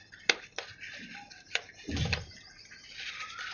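Folded paper origami pyramids being handled and stacked: faint rustling with a few soft clicks and taps of stiff paper against paper and the tabletop.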